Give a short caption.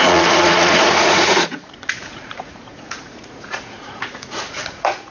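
A cordless power tool spinning out heat-shield bolts under a car.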